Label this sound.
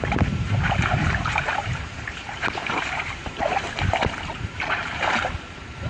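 water splashing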